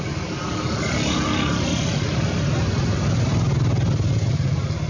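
A steady low engine drone, growing louder toward the middle, with faint voices about a second in.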